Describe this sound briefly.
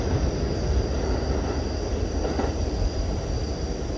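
Kawasaki R211S subway train pulling out and rolling away along the track, its rumble and wheel noise carrying on steadily under a constant high-pitched whine.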